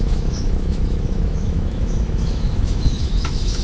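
Small local finches (munias) giving short high chirps now and then, over a steady low rumble.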